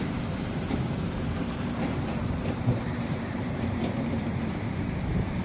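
Steady rumble of quarry machinery, a stone-crushing plant and wheel loader at work, with a constant low hum and a few faint knocks.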